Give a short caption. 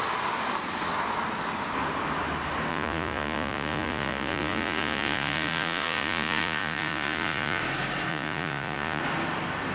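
Steady urban road traffic noise, vehicles running and passing.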